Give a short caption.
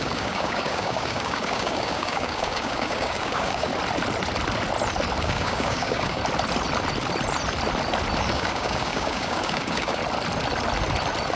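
Steady running water, like a stream or an inflow pouring into a pond.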